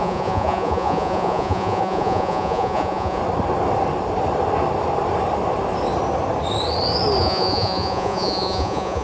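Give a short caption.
Glasgow Subway train running through its tunnel, heard from inside the carriage: a loud, steady rumble and rattle of wheels on rail.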